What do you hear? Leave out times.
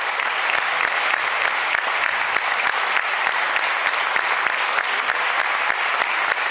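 Audience applauding, dense and steady.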